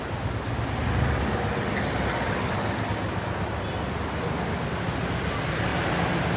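Street traffic: a motor vehicle's engine running as a steady low hum over the hiss of passing road noise, swelling slightly about a second in.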